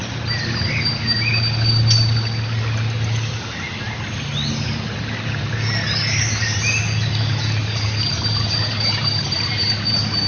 Muehlengrabenpfad, Fritzlar, Deutschland - FritzlarMuehlengraben01
recorded with Sony PCM-D100 with built-in mics
Schwalm-Eder-Kreis, Hessen, Deutschland, 10 May 2020, ~12:00